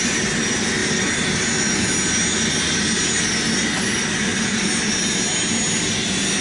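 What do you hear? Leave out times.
Sound decoder in an N scale Union Pacific GTEL gas-turbine locomotive model, playing a steady turbine running sound through its small onboard speaker.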